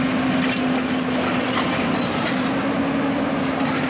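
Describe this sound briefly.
Diesel engine of a Hyundai 220L crawler excavator running steadily under load.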